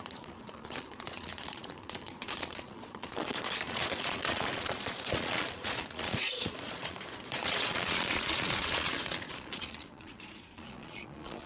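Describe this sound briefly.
Plastic packaging crinkling and rustling in irregular bursts as a parcel is unwrapped by hand, with some tearing.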